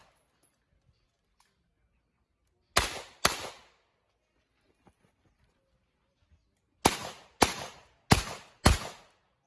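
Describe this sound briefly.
Revolver firing through a practical-shooting stage.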